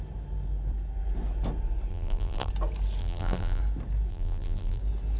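A boat motor running with a steady low hum, under scattered clicks and knocks from handling the rod, reel and landing net as a fish is netted into the boat.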